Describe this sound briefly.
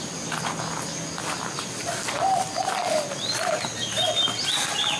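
Birds calling.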